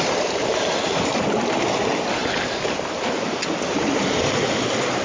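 Sea water washing against the rocks, a steady wash, with a couple of faint clicks.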